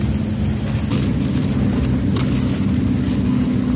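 A steady low motor rumble with a held hum, getting louder about a second in, with a few light snaps as sweet potato shoots are broken off by hand.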